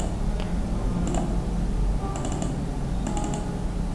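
Computer keyboard typing: small clusters of a few keystrokes about once a second, over a low steady hum.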